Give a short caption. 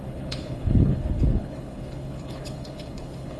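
Small M2.5 screws and brass standoffs clinking as they are fitted by hand into a kit's base plate, with a few duller knocks as the plate is handled on the table. A steady low hum runs underneath.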